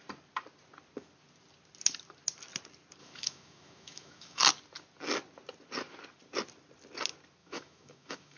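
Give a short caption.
Close-miked eating of spicy papaya salad with rice noodles: irregular crunching bites and chewing.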